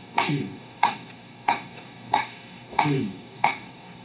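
Metronome clicking steadily at about 92 beats a minute, seven sharp clicks.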